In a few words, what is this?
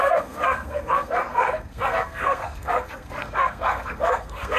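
dog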